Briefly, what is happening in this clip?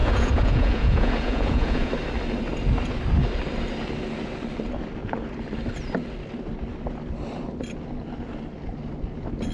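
Trek Roscoe 8 mountain bike ridden over a dirt trail: continuous rattling ride noise from tyres and bike.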